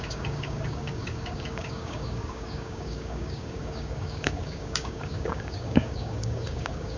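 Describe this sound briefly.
Close-up chewing and biting of soft mochi daifuku, with many small wet mouth clicks and smacks.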